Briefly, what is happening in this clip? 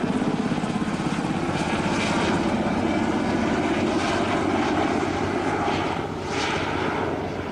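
Sikorsky UH-60A Black Hawk helicopter flying overhead on its landing approach, its twin turboshaft engines and rotors making a loud, steady noise.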